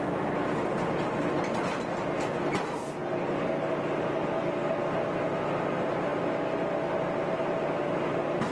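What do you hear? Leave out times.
Sawmill machinery running loudly and steadily with a constant hum, broken by sharp knocks and clanks a few times as a log is handled on the carriage by the hydraulic log turner.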